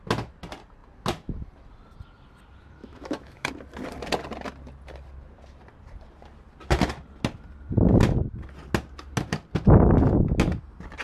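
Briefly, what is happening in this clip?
Plastic cassette tape cases clacking and rattling as they are picked up and set down.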